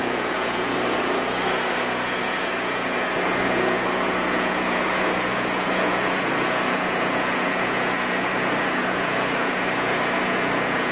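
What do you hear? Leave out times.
Wood-Mizer LT40 Wide bandsaw sawmill running steadily under load, its engine and band blade sawing through a monkey puzzle log. It makes a loud, even mechanical hum with a faint regular pulse.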